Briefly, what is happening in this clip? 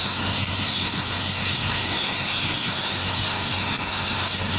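A faint, steady, high-pitched chorus of crickets.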